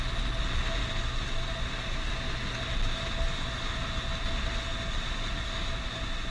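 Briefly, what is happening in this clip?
Motorcycle engine running while under way.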